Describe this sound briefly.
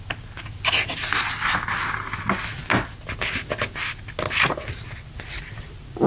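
Pages of a book turned by hand: faint paper rustling, in two longer stretches, with several short sharp flicks of paper.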